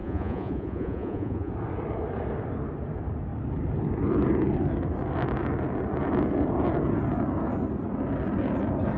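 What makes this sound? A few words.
jet engine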